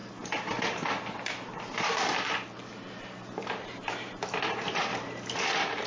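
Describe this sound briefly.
Small brush scrubbing a quartz crystal cluster and the stone being dipped in a bucket of water to wash off the coating: short irregular scrubbing and splashing sounds over a steady low hum.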